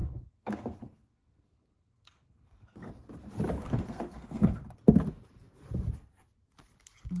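Rustling and knocking of craft items being handled and pulled from a cardboard box, in two spells with a short quiet gap between them and one sharp knock about four and a half seconds in.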